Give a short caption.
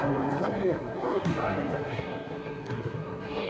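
Football kicked on artificial turf in a large indoor hall: a few sharp thuds that echo.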